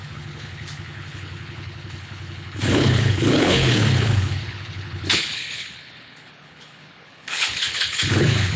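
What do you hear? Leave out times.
Honda Grom's 125 cc single-cylinder engine idling at about 1,400 rpm.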